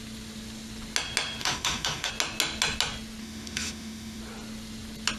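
A metal spoon tapping quickly against dishware while serving cooked rice, about five sharp clicks a second. One run comes in the first half and another starts near the end, over a faint steady hum.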